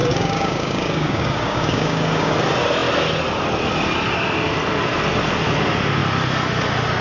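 A small engine running steadily, with a rapid low chugging and a constant hum.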